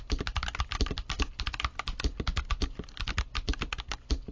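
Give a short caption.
Fast, continuous typing on a NuPhy Halo75 75% mechanical keyboard with Rose Glacier switches and PBT double-shot keycaps, run stock with stabilizers that still need tuning. The keystrokes come in a dense stream.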